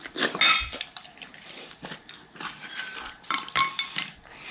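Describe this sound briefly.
Doberman licking and chewing leftover food from glass dishes, with small smacking mouth sounds and light clinks of its muzzle against the glass.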